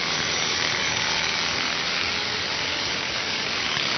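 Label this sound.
jigsaw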